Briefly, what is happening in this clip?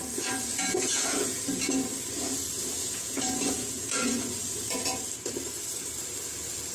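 A metal spoon stirring and scraping chicken biryani masala in an aluminium pressure cooker, in irregular strokes with clinks against the pot, over the steady sizzle of the frying masala.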